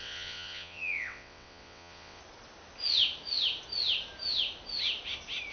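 Forest birds calling: a short buzzy trill, then a falling whistle, then a run of six sharp down-slurred notes about two a second, with another falling whistle near the end.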